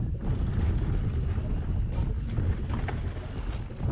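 Wind buffeting the microphone of an electric mountain bike riding fast down a dirt trail, a steady deep rumble. Short clicks and rattles from the bike and tyres on the dirt run through it.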